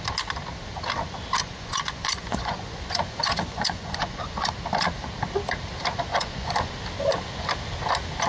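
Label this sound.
farm jack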